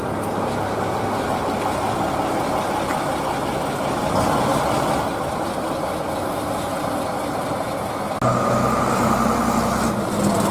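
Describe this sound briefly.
Diesel engines of single-deck buses running as they drive past.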